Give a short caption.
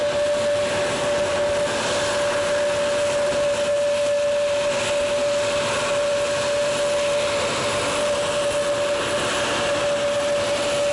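Airbus A321neo's Pratt & Whitney PW1100G geared turbofan engines running at taxi power, a loud steady jet noise with a constant whine.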